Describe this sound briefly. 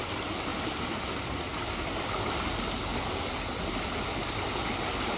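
Small shallow stream rushing and bubbling over a riffle, a steady even flow.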